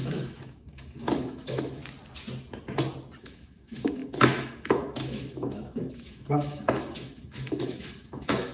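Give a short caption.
Mahjong tiles clacking: irregular sharp clicks and knocks as tiles are set down on the table mat and knocked against one another while players draw, discard and arrange their hands.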